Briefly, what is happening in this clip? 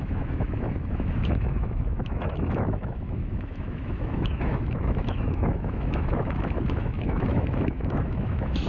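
Wind buffeting the camera microphone over the rumble and rattle of mountain-bike tyres rolling fast down a gravel track, with scattered clicks and knocks from the bike.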